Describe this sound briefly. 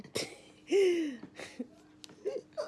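A woman lets out a loud, high, wavering shriek of laughter.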